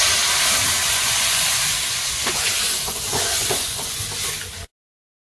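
Water poured into a hot kadai of fried masala, potatoes and eggs: a loud hissing sizzle that starts at once and slowly dies down, with a few faint clicks. It cuts off abruptly about four and a half seconds in, leaving a second of silence.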